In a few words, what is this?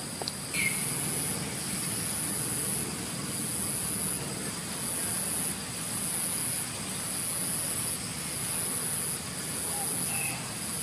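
insect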